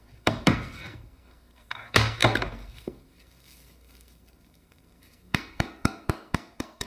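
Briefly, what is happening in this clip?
Power drill with a half-inch Forstner bit boring into an alder board.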